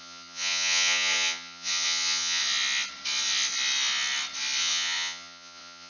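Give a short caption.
Wood lathe running with a steady hum while a skew chisel cuts a bead on a spinning wooden spindle.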